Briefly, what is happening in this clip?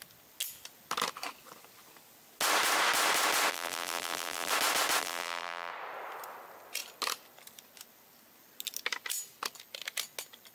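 AR-15 rifle with a lightweight bolt carrier group firing two strings of rapid semi-automatic shots.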